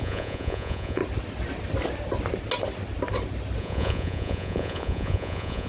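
Wooden spatula scraping and knocking against the side and bottom of an aluminium pot as a thick spice paste is stirred, in irregular strokes, the sharpest few about two and a half seconds in. A steady low rumble runs underneath.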